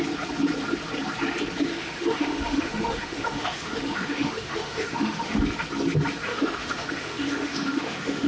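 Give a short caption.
Water running from a tap into a bathtub, a steady rush with scattered small splashes and knocks.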